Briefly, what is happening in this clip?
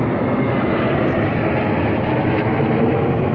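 Jet aircraft flying over in formation.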